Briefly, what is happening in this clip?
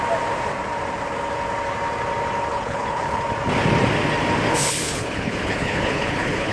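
Heavy diesel engines of a mobile crane and a semi truck running steadily.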